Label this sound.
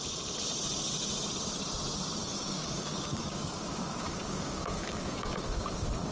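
insects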